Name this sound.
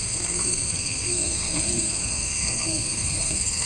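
frogs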